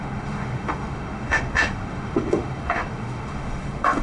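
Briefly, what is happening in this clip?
Cookware clinking and knocking as scrambled egg is scraped from a frying pan into a stainless steel bowl.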